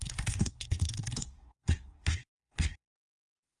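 Computer keyboard typing: a quick run of keystrokes, then three single key presses about half a second apart.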